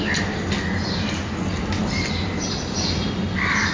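Fingers mixing rice on a steel plate, with a few soft clicks in the first second. Near the end, a bird calls several times outside.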